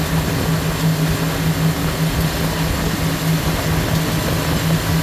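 Motorboat engine running steadily under way, a constant low drone, over a rushing noise of water and wind.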